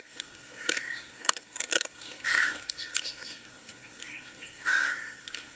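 A crow cawing, three harsh calls a second or two apart, with sharp clicks between them.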